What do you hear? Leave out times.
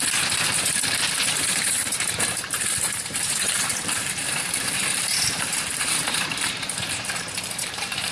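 Homemade bike on big sand paddle tires rolling over pavement, its frame rattling and clicking.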